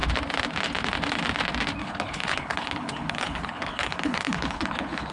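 Raindrops pattering irregularly on a tarp awning overhead.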